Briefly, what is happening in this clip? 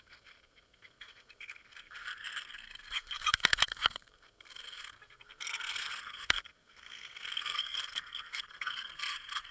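Water rushing and rattling against an underwater camera towed on a fishing line, a hissy wash that comes and goes.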